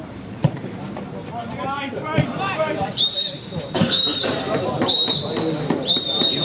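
A football kicked once with a sharp thump about half a second in, then a referee's pea whistle blown in four shrill blasts, the last one longest: the full-time whistle. Players' shouts sound around them.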